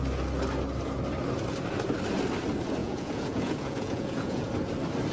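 Twin-shaft industrial shredder tearing apart the sheet-metal body of a small van: a dense, continuous crunching and cracking of metal with many sharp snaps.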